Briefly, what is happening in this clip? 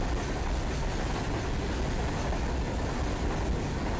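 BCN/A covered freight wagons rolling past at speed, a loud, continuous rumble of steel wheels on the rails.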